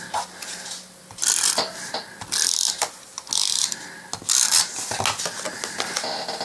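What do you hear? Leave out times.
Hands handling and sliding pieces of cardstock on a paper-crafting mat: light taps.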